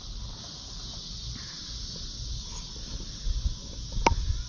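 Steady high-pitched insect chorus, with low wind rumble on the microphone and one sharp click about three and a half seconds in.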